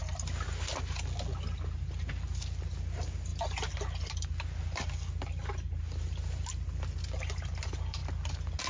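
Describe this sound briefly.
Water dripping and trickling at an ice-fishing hole, with a few scattered sharp clicks over a steady low rumble.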